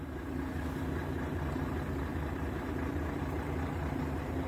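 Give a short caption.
Volvo FH500 truck's 13-litre six-cylinder diesel engine running steadily.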